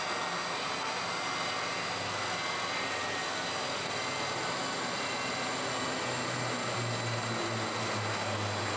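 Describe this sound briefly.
KOMO VR508 Mach II CNC router running.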